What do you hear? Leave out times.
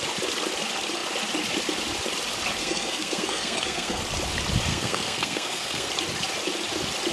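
A steady rush of flowing water, with a few short low thumps.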